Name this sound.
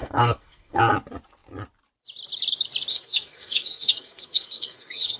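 piglet, chick, duckling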